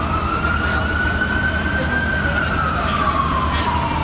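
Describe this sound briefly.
An emergency vehicle siren wailing over steady city traffic rumble. Three slow cycles: each rises quickly, holds high.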